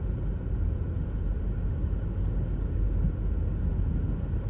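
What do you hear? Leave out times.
Steady low rumble of a car's engine and tyres on a snowy road, heard from inside the cabin.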